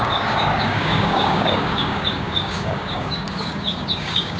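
Chicks of native Thai chickens peeping: a steady stream of short, high, falling peeps, several a second.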